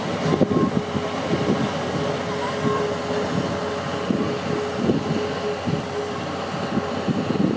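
C11 tank steam locomotive moving slowly along the station tracks, with a steady hum that stops about five and a half seconds in over an irregular low rumble.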